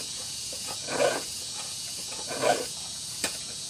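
A small metal file rasping across the teeth of a dull wood hand saw to sharpen it: short strokes about every one and a half seconds, with one sharp click near the end.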